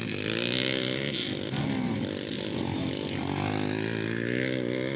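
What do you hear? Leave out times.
Motocross motorcycle engines revving, their pitch rising and falling again and again.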